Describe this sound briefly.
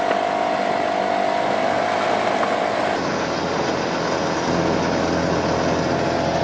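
Side-by-side UTV engine running at speed, its pitch shifting with the throttle.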